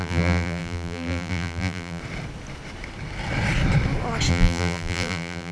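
Indistinct voices mixed with rumbling handling and wind noise on the microphone, with a few short knocks near the end.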